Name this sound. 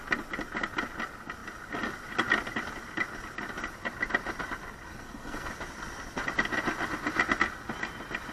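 toboggan sled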